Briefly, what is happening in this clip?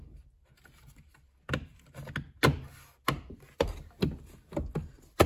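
Hands pressing and knocking the black plastic window trim onto a Honda Odyssey sliding door frame, seating its clips in their holes.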